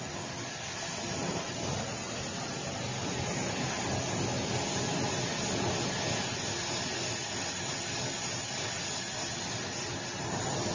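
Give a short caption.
Oxy-fuel torch with a rosebud heating tip burning with a steady hiss as it heats a steel exhaust pipe red hot for bending.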